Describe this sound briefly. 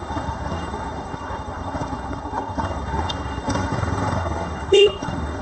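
Bajaj Pulsar NS200 motorcycle's single-cylinder engine running at low speed as the bike creeps along.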